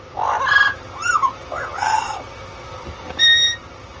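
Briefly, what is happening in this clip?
Yellow-headed Amazon parrot calling.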